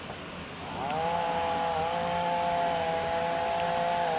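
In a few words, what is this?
chainsaw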